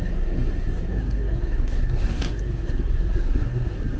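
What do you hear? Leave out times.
Steady low rumble and hum of a supermarket's ventilation and refrigeration, with a faint steady high whine.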